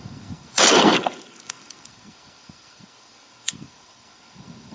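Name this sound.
rifle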